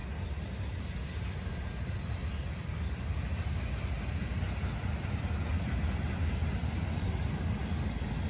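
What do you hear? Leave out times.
Freight train cars rolling past on the rails: a steady low rumble that grows gradually louder.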